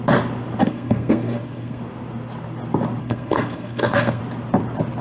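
Cardboard boxes and packaging being handled and opened by hand: about ten sharp, irregular taps and knocks. The loudest comes just after the start, and a cluster follows a little past the middle.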